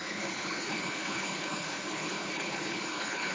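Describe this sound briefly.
Electric food processor mixing cookie dough.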